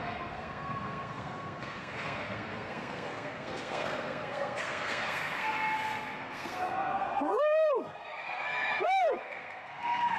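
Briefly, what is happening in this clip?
Rink crowd noise.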